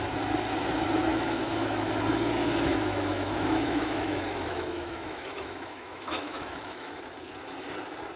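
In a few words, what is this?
truck engine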